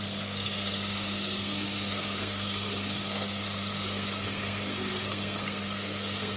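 Chopped onions frying in hot oil in an aluminium pressure cooker: a steady sizzling hiss as they soften toward golden brown, with a steady low hum underneath.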